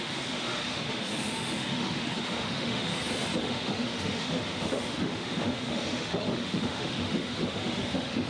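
Bruder EXP-6 caravan's air suspension lowering the van: a steady hiss with a fast rattle beneath, as the air springs are let down.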